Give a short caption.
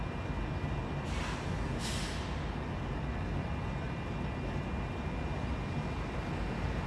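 Diesel freight locomotive idling in a rail yard.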